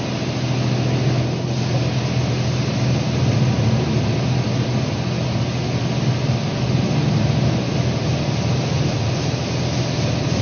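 High-pressure water jets of a touch-free car wash spraying the car, heard from inside the cabin: a steady hiss and drumming of spray over a low hum.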